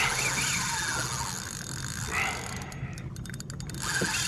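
Baitcasting reel's drag slipping as a hooked fish pulls line off against it: a whine that rises and falls in pitch, then a quick run of clicks about three seconds in.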